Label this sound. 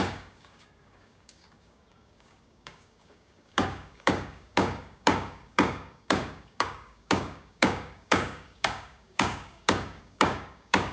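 impact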